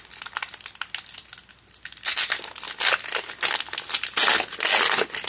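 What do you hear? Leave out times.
Foil wrapper of a Pokémon trading-card booster pack crinkling as it is handled.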